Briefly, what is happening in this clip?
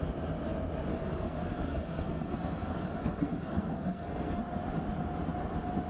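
Prague metro train running through a tunnel, heard from inside the car.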